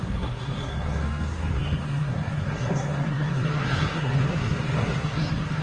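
Small caged parrots giving short, high chirps now and then, one a quick rising cheep near the end, over a steady low hum.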